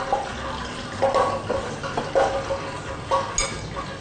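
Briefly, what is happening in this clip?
A spoon tapping and clinking against a glass mixing bowl as a salad is tossed.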